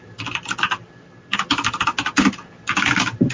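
Computer keyboard typing in three quick bursts of keystrokes with short pauses between them.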